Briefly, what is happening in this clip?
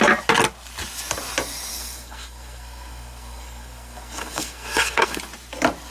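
Irregular clicks, knocks and rattles of a 3/4-inch PVC condensate drain pipe being handled, bent and worked off the air handler's drain fitting, with a steady low hum underneath.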